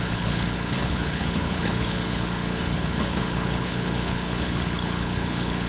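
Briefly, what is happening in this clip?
Pressure washer's small gasoline engine running steadily at a constant pitch, with the hiss of high-pressure water spraying from the wand.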